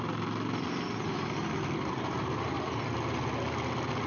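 Monster truck engine running steadily as the truck rolls slowly.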